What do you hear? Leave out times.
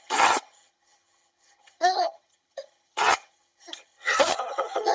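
A baby laughing in short, separate bursts of giggles, with sharp breathy bursts between them.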